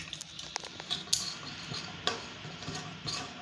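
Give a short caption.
Chrome sink strainer being pressed and twisted by hand into the drain hole of a stainless steel sink: irregular metal scraping and rubbing with sharp clicks and knocks.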